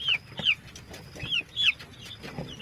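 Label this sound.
knife chopping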